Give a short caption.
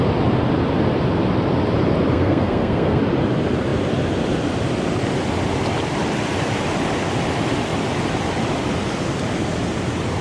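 River water rushing steadily, an even noise that holds without break.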